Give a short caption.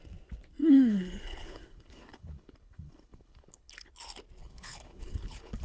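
Close-miked crunching and chewing of powdery humidifier freezer frost.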